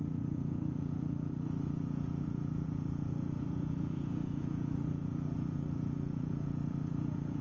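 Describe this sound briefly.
Machinery engine running steadily at a concrete pour: an even, unchanging drone that carries on without pause.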